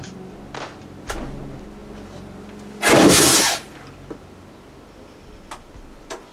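A sudden loud whoosh of flame about three seconds in, lasting under a second, from a magician's fire flash, with a few faint clicks before and after it.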